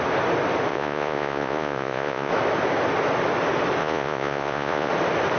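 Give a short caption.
Mountain river in high water rushing over rapids: a loud, steady rush of whitewater.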